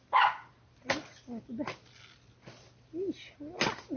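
A dog barks once, sharply, about half a second in; this is the loudest sound. After it come faint voices and two sharp clicks.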